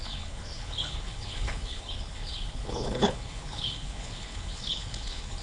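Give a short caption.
German shorthaired pointer puppies play-fighting.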